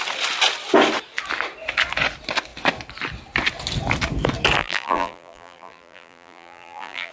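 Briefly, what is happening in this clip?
Scuffing footsteps and scrapes on a gravel path.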